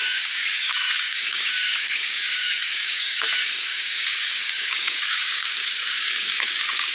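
Food frying in a small pan on a portable canister gas stove: a steady oily sizzle with scattered small pops and clicks.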